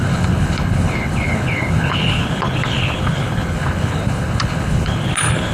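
A gateball stick strikes the ball once about five seconds in, a single sharp crack. Before it there is a steady low rumble of wind on the microphone, a few faint clicks, and three short bird chirps about a second in.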